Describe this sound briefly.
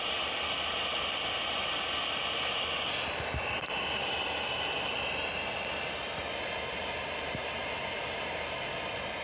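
Steady radio static hiss from a ghost-radio (spirit box) app.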